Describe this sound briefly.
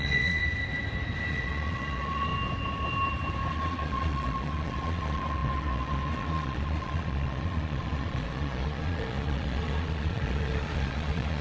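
Mixed freight train cars (flatcars, covered hoppers, boxcars, a tank car) rolling steadily past: a continuous rumble of wheels on rail.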